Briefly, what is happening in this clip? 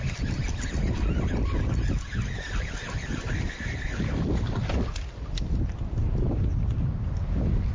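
Wind buffeting the microphone.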